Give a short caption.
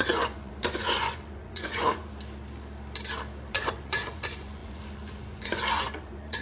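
A metal ladle scraping and stirring onions, vegetables and ginger-garlic paste as they fry in a stainless steel pot, in irregular strokes, with a light sizzle between them. A steady low hum runs underneath.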